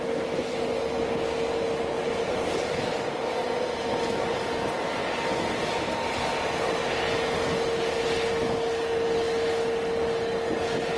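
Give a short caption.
Hitachi IEP train approaching and running past, giving a steady whine with a low rumble beneath it.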